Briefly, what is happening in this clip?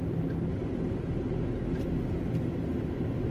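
Steady low rumble inside a car's cabin: engine and road noise while crawling in slow stop-and-go traffic.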